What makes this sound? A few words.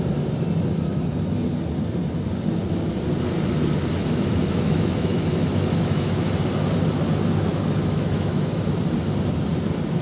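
bus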